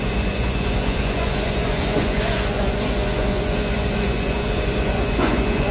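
Steady mechanical drone with a low rumble and a thin held whine, unchanging throughout, with faint voices now and then.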